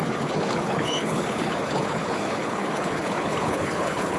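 Steady hiss of heavy rain and wet-road tyre noise heard from inside a moving car's cabin, with a brief high squeak about a second in.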